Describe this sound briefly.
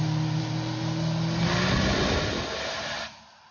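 Turbocharged Cummins diesel pickup making a full-throttle nitrous pull on a chassis dyno.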